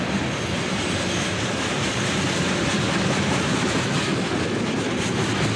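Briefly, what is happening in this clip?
Train cars rolling past with a steady, loud clickety-clack of wheels over the rails.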